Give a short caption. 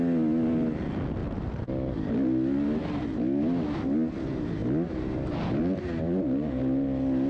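Dirt bike engine being ridden hard round a motocross track.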